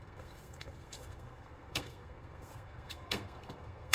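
A few sharp knocks and clatters from boxed small appliances being handled and unpacked, the loudest a quick cluster near the end, over a low steady hum.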